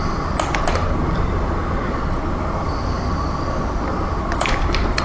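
Scattered clicks of a computer keyboard and mouse: two near the start, then a quick run of several near the end, over a faint steady low hum.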